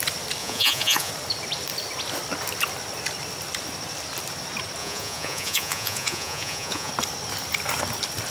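A cooked crab claw being eaten by hand: scattered sharp clicks and cracks of shell and chewing, the loudest about half a second in.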